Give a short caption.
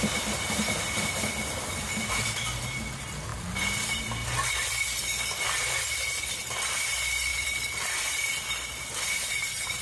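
Heavy semi-trailer truck rolling slowly over a spill of empty glass wine bottles, its tyres crunching and crushing the glass while its diesel engine runs. A steady high tone sounds throughout.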